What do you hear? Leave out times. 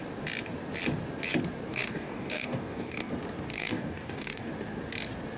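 Socket ratchet tightening the clamp bolt on a car battery's negative terminal: a sharp click.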